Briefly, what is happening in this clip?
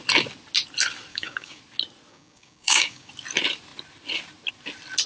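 Crunchy veggie straws being bitten and chewed close to the microphone: a run of sharp, irregular crunches with short pauses between bites.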